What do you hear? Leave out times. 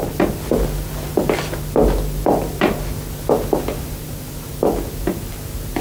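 Footsteps on a hard floor: an irregular run of heel knocks from people walking slowly, some close together, over a faint steady low hum.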